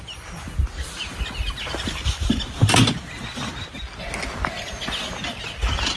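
Birds chirping in the background, with one sharp knock about two and a half seconds in, the loudest sound, and low rumbling noise in the second half.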